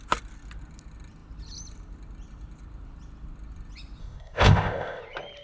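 Sabre M20S spring-powered foam dart sniper blaster, with a 26 kg spring, firing once about four and a half seconds in: a single sudden heavy thump with a short fading tail. A couple of light clicks come near the start.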